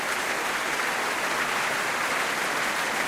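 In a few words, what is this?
audience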